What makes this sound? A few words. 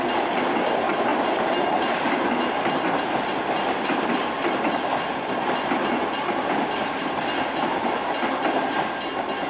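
train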